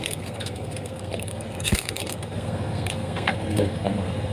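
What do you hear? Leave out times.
A new spin-on oil filter and its cardboard box being handled: scattered light clicks and taps.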